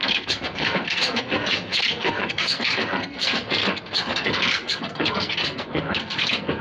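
Old stationary engine running a belt-driven line shaft and pulleys that power a mustard-oil press, with a fast, even knocking of about four beats a second.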